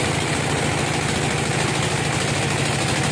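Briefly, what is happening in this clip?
Band sawmill running, its blade cutting lengthwise through a teak log: a steady low machine hum under the even rushing noise of the blade in the wood.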